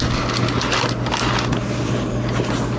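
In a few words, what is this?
boot handling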